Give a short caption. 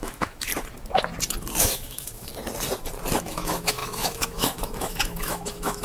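Close-miked biting and chewing of crisp pan-fried cakes with a dark filling: dense, irregular crunching and crackling clicks.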